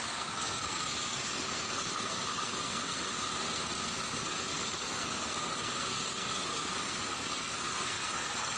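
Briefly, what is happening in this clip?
Diskmill 45 disk-mill grinding machine with modified steel-toothed blades running steadily at full speed, milling material into fine powder. A loud, even, unbroken mechanical noise with no change in pace.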